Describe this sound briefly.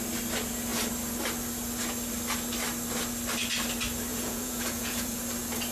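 Scattered light knocks and clicks of tools and parts against an aluminium aircraft fuselage structure.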